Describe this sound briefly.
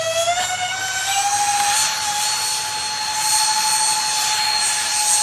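Electric ducted-fan motors of a radio-controlled SU-35S model jet whining in flight.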